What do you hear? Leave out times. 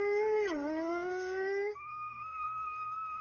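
A person imitating motorbike engines with the voice: four long held engine hums one after another.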